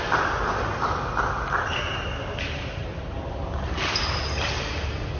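Light clicks of a table tennis ball, about three a second at first, struck by bats and bouncing on the table, over the low steady rumble of a large hall. A couple of brief high squeaks come about two and four seconds in.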